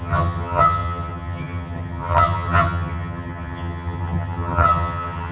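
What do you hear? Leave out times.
Waterfowl calling: about eight short, pitched calls spaced irregularly.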